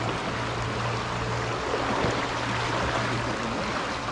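Fast, shallow river water rushing steadily over riffles.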